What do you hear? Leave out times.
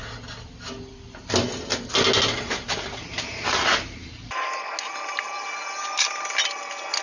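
Hand tools and sheet-metal parts being handled: scattered metallic clinks, taps and knocks.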